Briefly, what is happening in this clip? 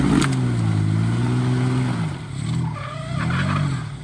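Off-road 4x4's engine revving under load as it tries to climb a slope, the revs rising and falling several times.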